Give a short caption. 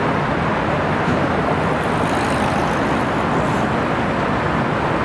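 Steady, even rumble of motor vehicles, with no siren or horn sounding.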